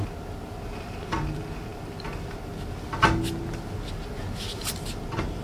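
Small handling sounds of twisted steel wire being wound around a hammer's rubber-coated iron handle: scattered light clicks and scrapes, with one sharper knock about three seconds in.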